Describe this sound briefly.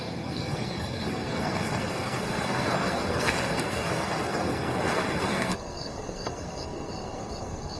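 Night-time outdoor ambience: crickets chirping in a faint, evenly repeating rhythm over a soft hiss.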